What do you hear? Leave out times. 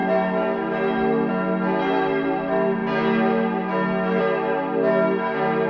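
Full peal of the Pauluskirche's church bells, all bells swinging and ringing together to call to the Sunday service. Strokes from the different bells overlap in an uneven pattern, each tone ringing on into the next, so the ringing is dense and continuous at a steady level.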